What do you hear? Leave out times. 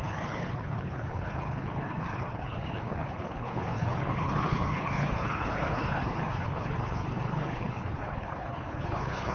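Small motorcycle engine running steadily while riding through busy street traffic, its low hum mixed with the noise of other motorbikes around it.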